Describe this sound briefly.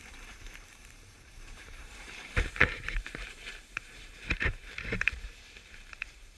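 Snowboard sliding and carving down packed snow, a steady hiss of the base and edges on the snow, with a few sharp knocks.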